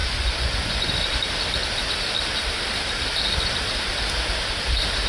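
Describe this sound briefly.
Outdoor riverbank ambience: steady wind noise with gusts buffeting the microphone, and faint high chirps now and then.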